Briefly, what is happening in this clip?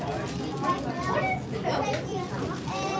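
A group of children chattering and calling out at once, many high voices overlapping with no single speaker clear.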